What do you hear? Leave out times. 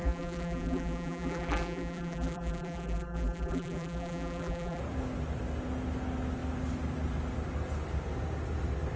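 Caterpillar 320D hydraulic excavator running while it loads soil into a dump truck: a steady diesel engine note that rises and falls as the hydraulics work. A few sharp knocks stand out, three in all, as spoil lands in the truck's steel bed.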